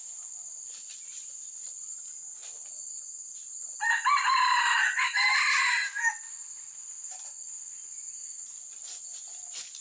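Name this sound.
junglefowl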